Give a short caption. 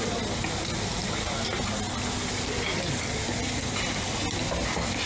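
Meat sizzling on a hot flat-top griddle (plancha), with a few short clicks and scrapes of metal tongs against the plate.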